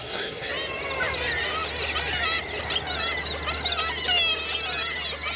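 A flock of birds calling at once, many overlapping calls rising and falling in pitch, over a low steady rumble.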